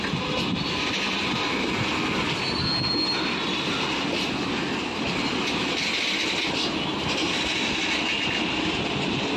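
Suburban EMU train running in on the rails towards the platform, with wheels squealing: a short high squeal about three seconds in and a louder burst of squealing around six seconds.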